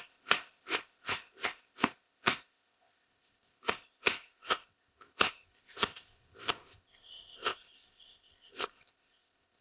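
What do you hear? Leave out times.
Kitchen knife chopping a peeled potato into thin strips on a wooden cutting board.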